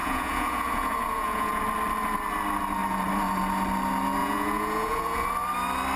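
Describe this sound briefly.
Racing motorcycle engine heard from an onboard camera, running hard at high revs under a steady rush of wind; its pitch rises and falls slowly with the throttle through the turns and straight.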